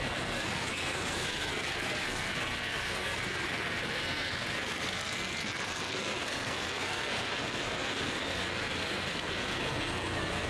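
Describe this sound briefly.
O scale model train running around the layout's track: a steady rattle and rumble of wheels and motor, with a low hum underneath.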